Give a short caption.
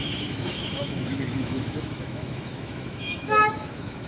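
Vehicle horns honking in street traffic over the steady noise of passing vehicles.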